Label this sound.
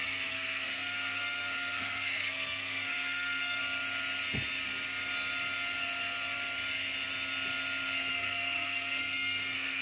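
electric motor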